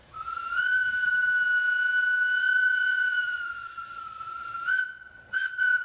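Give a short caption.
Narrow-gauge locomotive whistle.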